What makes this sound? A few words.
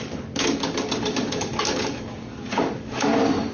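typewriter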